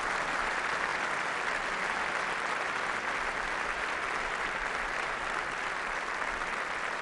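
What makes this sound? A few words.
audience applause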